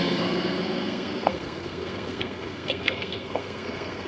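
KTM 890 Adventure's parallel-twin engine running at low revs as the motorcycle rolls slowly over gravel, its note fading as it slows. A few light clicks from the gravel under the tyres.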